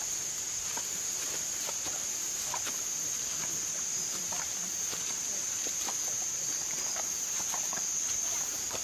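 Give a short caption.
A steady high-pitched insect chorus at night, with scattered footsteps and rustling of people walking along a trail, and low indistinct voices.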